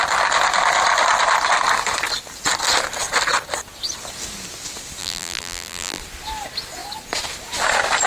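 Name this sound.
rustling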